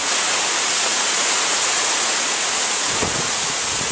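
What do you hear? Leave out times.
Hurricane wind and heavy rain: a steady rush of driving rain and wind through the trees.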